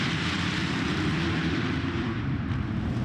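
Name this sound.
dirt bike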